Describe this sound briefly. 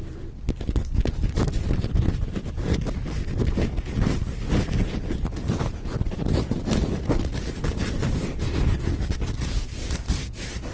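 Fingertips and nails tapping and scratching the crisp crust of a round potato bread held close to the microphones: rapid, loud clicking taps.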